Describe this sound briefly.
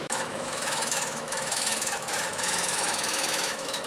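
Overhead-arm jig saw (scroll saw) running, its fine blade chattering rapidly up and down as it cuts fretwork patterns through a plywood sheet.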